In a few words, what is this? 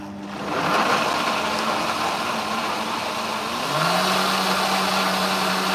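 blender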